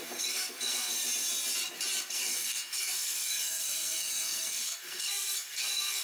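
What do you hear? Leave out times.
Handheld angle grinder cutting through a ceramic tile.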